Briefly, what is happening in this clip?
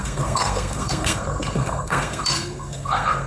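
Kitchen utensils clinking, knocking and scraping against a dish while the herbs are stirred into a bowl of minced buffalo laab, in irregular strokes with a few sharper clinks.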